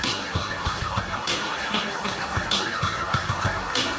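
Fast yelp emergency siren, wailing up and down about three times a second, over a drum beat with low kick hits and a cymbal-like crash roughly every second and a quarter.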